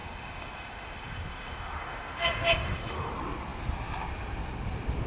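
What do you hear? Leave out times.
Train horn sounding from an approaching train.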